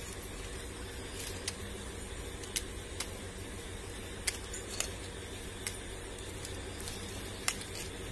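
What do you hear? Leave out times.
Steady low room hum with a dozen or so short, sharp clicks at irregular intervals.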